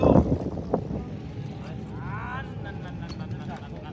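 Indistinct voices of people talking over the low, steady rumble of quad bikes (ATVs) idling, with one loud voice near the start.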